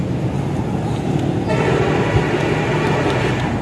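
Steady rumble of vehicle and road noise, with a horn sounding faintly for about two seconds in the middle.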